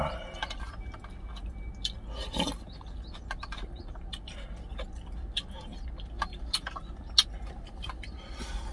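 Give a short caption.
A plastic spoon clicking and scraping in a plastic food container.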